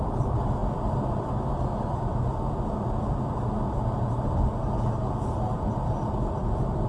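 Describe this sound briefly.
A vehicle driving.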